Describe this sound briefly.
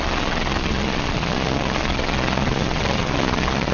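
CH-53E Super Stallion heavy-lift helicopter running loud and steady at close range.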